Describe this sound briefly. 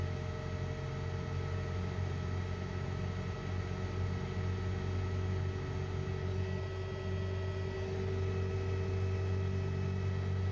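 Electric motor and its variable frequency drive running steadily: a low hum with several faint steady whining tones above it. The motor is drawing about 16 to 18 amps on roughly 136 volts from the drive, which the owner takes for an overload caused by low voltage from the VFD.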